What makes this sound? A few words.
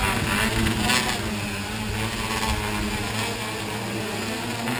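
quadcopter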